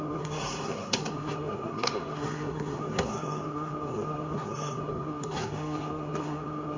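Wooden spoon stirring and scraping thick cornmeal mash in a stainless steel pot, with a few light knocks of the spoon against the pot. Under it runs the steady hum and thin high whine of the portable electric cooktop heating the pot.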